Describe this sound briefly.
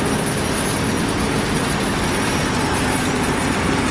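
Daewoo 255 LC-V hydraulic crawler excavator's diesel engine running steadily under working load as it loads soil into a dump truck, with a constant drone.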